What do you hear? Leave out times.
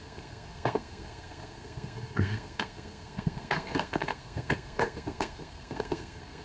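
Plastic VHS clamshell cases being handled.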